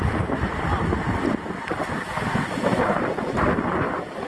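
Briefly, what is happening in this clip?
Loud wind noise buffeting the microphone of a camera on a road bike moving at about 30 mph. It is a steady rush that wavers in gusts and dips briefly a few times.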